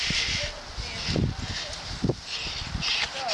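Indistinct, far-off talking over outdoor background noise, with dull low thumps that are typical of wind buffeting the microphone.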